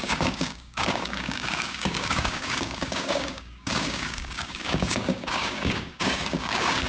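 A tripod in plastic wrap being slid out of a nylon drawstring bag and handled, with packaging alongside: continuous rustling and crinkling, broken by many small knocks and clunks.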